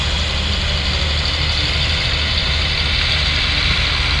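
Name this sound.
tractor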